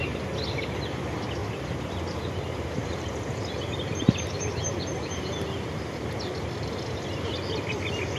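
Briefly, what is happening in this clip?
Birds chirping and calling over a steady outdoor background hiss.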